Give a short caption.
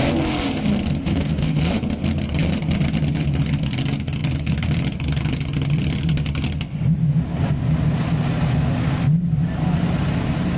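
Jaguar XJ-S touring car's V12 engine idling loudly, its note wavering slightly.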